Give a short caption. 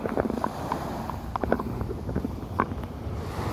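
Small waves washing and lapping onto a sandy beach, with wind buffeting the microphone in irregular gusts.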